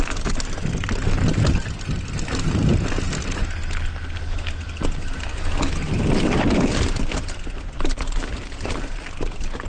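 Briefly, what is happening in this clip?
Bicycle in motion: a steady rumble of riding noise with many sharp rattles and clicks, swelling louder a few times.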